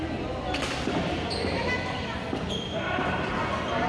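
Badminton rackets hitting a shuttlecock, a sharp hit every second or so, echoing in a large hall, with people talking in the background.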